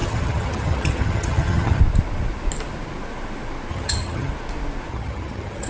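Eating vegetable pulao by hand from a plate: soft low thuds and handling noise of fingers mixing rice, with several light, sharp clicks, the sharpest a little past the middle.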